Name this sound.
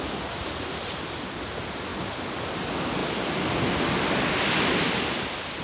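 ocean waves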